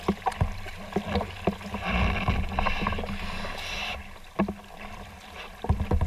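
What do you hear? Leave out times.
Kayak paddling: the paddle dipping and splashing in the water, with water sloshing against the folding kayak's hull in an uneven run of splashes and knocks.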